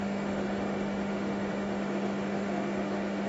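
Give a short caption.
A faint, steady low hum holding one unchanging pitch, over a light hiss, with nothing else happening.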